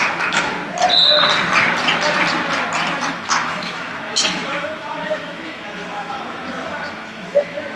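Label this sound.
whistle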